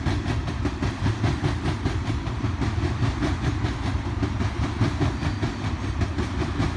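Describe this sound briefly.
Freight train cars, gondolas and tank cars, rolling past close by: loud, steady, rapid clatter of steel wheels on the rails.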